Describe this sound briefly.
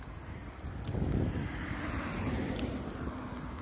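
Wind rumbling on the microphone and tyre noise from a bicycle ridden along a paved path beside a road.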